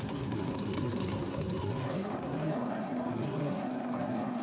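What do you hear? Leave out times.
Drag-racing street car engines: loud steady revs on the starting line.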